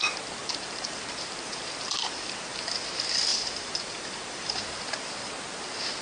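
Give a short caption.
A dog chewing and licking cake off a small metal plate, with scattered sharp clicks and clinks of its mouth and the plate.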